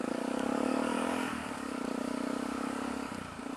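Yamaha XT660X's single-cylinder engine pulling under throttle, its pitch rising for about a second and a half. Then comes a short break and the engine runs steady, with another short break near the end.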